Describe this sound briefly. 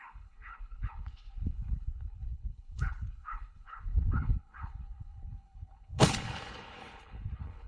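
Hunting dogs giving tongue in the scrub on a boar drive.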